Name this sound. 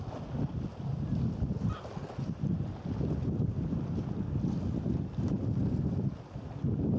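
wind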